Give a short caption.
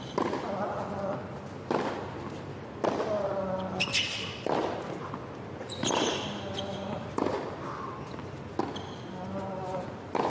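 A long hard-court tennis rally.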